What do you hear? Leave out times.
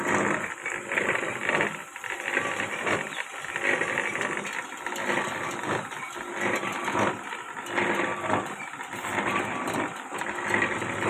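Cardboard-making machine running: rollers and wet felt turning through the pulp vat, a steady mechanical rumble and clatter that swells and dips unevenly.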